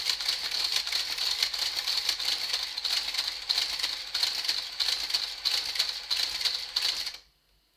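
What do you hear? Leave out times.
Garter carriage on a Brother 930 knitting machine working along the needle bed during a cast-off: a motor whine under a dense, rapid clicking as it works each needle.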